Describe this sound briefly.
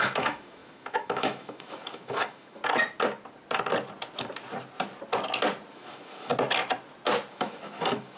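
Pliers gripping, twisting and pulling staples out of a particle-board drawer side: a string of irregular sharp metal clicks and knocks, with the drawer knocking against a wooden block.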